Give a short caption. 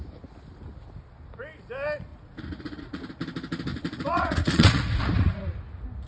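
A line of Continental Army reenactors' flintlock muskets fires a ceremonial volley.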